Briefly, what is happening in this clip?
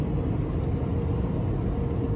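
Cabin noise of an Airbus A319 on final approach.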